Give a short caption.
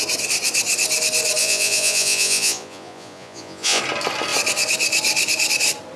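Rapid back-and-forth hand scrubbing of a carbon-fouled motorcycle engine part.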